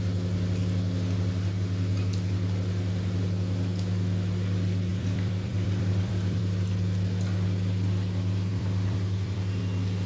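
A steady low electrical hum, like a fan or motor running, with a few faint ticks.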